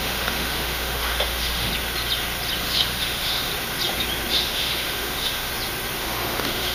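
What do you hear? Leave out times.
Outdoor background of small birds chirping: scattered short high chirps throughout, over a low steady rumble.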